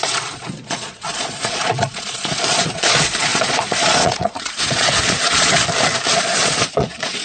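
Bubble wrap crinkling and crackling as hands pull a wrapped package out of a cardboard shipping box, with a steady stream of small crackles.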